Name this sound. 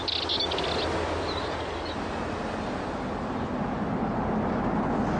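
songbird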